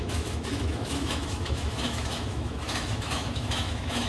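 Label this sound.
pouring liquid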